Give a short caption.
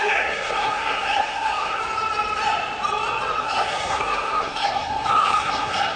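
Sumo referee's high, drawn-out calls of "nokotta" repeated without a break while the wrestlers grapple, starting just after the initial charge and echoing in a large hall.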